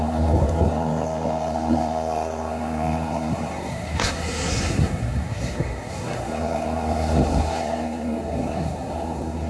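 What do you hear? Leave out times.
Portable air compressor running with a steady buzzing hum, pumping the truck's tires back up after they were aired down for off-road driving.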